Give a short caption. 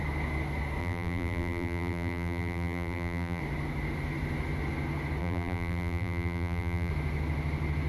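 Steady drone of a British Rail Class 150 Sprinter diesel multiple unit from inside the carriage: the underfloor Cummins turbo-diesel and Voith hydraulic transmission running.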